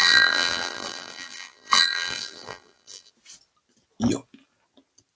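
Two sharp clinks of a hard object, about a second and a half apart, each ringing briefly with a few clear tones, then a short dull knock near the end.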